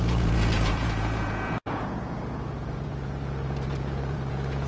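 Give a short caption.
A light single-engine plane and cars running on a freeway, a steady engine drone.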